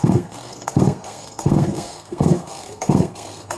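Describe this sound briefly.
Poulan two-stroke chainsaw being cranked with its recoil starter cord, about seven quick pulls in a row, each a whirring rasp of rope and turning engine, during a compression test with a gauge in the spark plug hole. The gauge shows only about 50, low compression.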